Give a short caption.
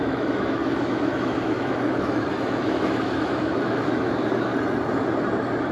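1/16 Tamiya Jagdpanzer IV radio-controlled tank driving, a steady mechanical running sound.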